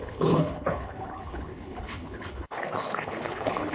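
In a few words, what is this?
boiling curry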